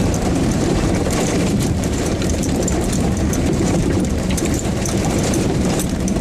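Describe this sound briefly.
Lifted Jeep Wrangler YJ's engine running steadily at low speed, heard from inside the cab, with tyres crunching over loose stones and the vehicle rattling and knocking on a rough off-road track.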